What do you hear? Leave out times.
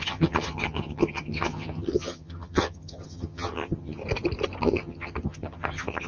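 Close-miked biting and chewing of a cheeseburger: a dense run of wet clicks, smacks and crunches from the mouth.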